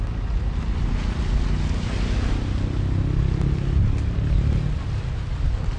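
Wind buffeting the microphone at the seafront, a steady low rumbling noise, with a faint hum in the middle of it.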